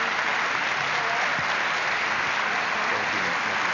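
Large auditorium audience applauding, a dense, steady clapping that holds at the same level throughout.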